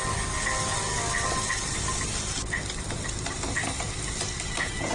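Spatula stirring a sizzling onion-tomato masala in a pan, with a steady frying hiss and irregular clicks and scrapes of the spatula against the pan.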